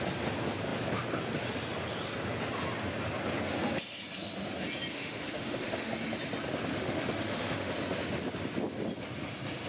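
Norfolk Southern coal train's gondola cars rolling past on steel rails, a dense steady rumble of wheels on track. About four seconds in the sound eases a little, and a faint high wheel squeal comes through as the tail of the train goes by.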